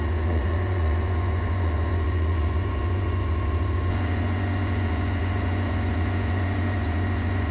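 Tadano GT-600EX truck crane's single diesel engine held at steady raised revs, driving the hydraulic pump through the PTO to lower the four outrigger jacks.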